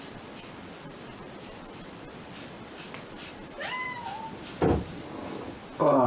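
A cat meows once, a short call that rises and then falls, a little past halfway; a single sharp knock follows about half a second later. A steady hiss runs underneath.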